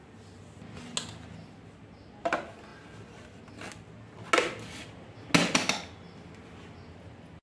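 Steel bowl, table knife and plastic plate clinking and knocking as a set milk pudding is loosened with the knife and the bowl is turned out onto the plate: a few sharp separate knocks, with the loudest cluster about five and a half seconds in.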